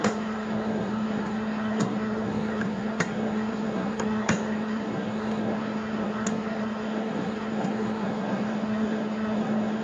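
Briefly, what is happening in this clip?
Steady low electrical hum with about six short, sharp computer mouse clicks scattered through it.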